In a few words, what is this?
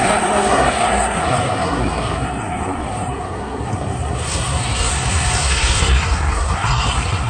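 RC jet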